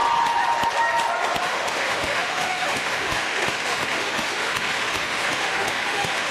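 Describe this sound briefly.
Audience applauding steadily.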